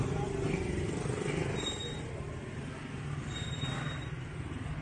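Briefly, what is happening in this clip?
Close-range street traffic: motorcycle and auto-rickshaw engines running in a steady low rumble.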